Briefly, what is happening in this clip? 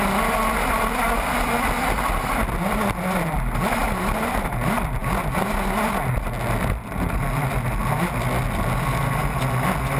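Radio-controlled racing catamaran's motor running at speed, heard from on board over the rush of water and wind.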